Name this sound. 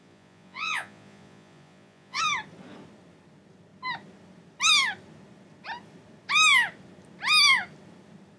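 kitten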